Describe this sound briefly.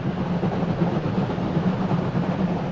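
Steam locomotive 01 066, a class 01 express Pacific, approaching with its train: a rapid exhaust beat and rolling noise that grow steadily louder.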